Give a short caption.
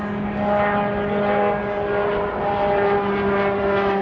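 Piaggio P.180 Avanti's twin pusher turboprops droning as it climbs out overhead.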